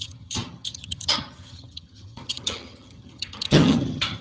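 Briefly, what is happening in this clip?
A string of knocks and clicks from things being handled.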